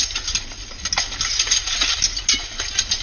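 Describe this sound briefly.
Steel weapons, shields and plate armour clanking and clattering in a mass armoured melee, with scattered sharp metal strikes.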